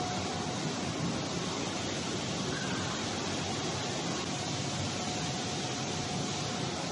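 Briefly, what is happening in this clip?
Steady machine din of a PET bottle production line's conveyors running, filled plastic bottles jostling along the chain tracks.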